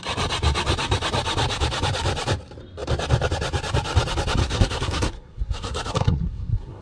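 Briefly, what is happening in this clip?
Fresh coconut meat being grated by hand on a punched-metal grater into a steel bowl.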